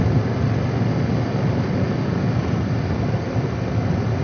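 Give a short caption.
2017 Honda Africa Twin's parallel-twin engine running steadily while riding, its level swelling a little now and then.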